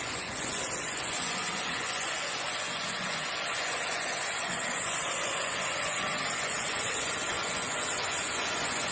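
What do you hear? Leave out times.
Homemade band sawmill running and sawing through a log: a steady machine drone with the hiss of the band blade in the wood.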